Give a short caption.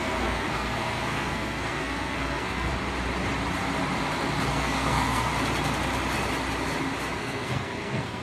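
Kashima Rinkai Railway 6000 series diesel railcar pulling away past the platform.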